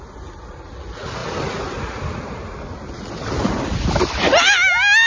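Surf and wind noise on the microphone, then, near the end, a loud, high-pitched, wavering cry in a woman's voice lasting about a second.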